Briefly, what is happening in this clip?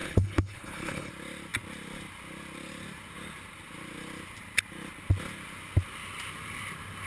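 Dirt bike engine running as the bike is ridden over a rough trail.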